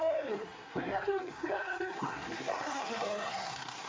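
A man's voice talking fast over a kart engine, whose pitch falls steadily near the end.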